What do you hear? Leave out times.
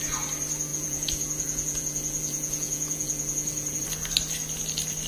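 Yellow plastic spoon stirring glue into slime in a ceramic bowl: faint stirring with a few light taps, over a steady low hum and a steady high-pitched whine.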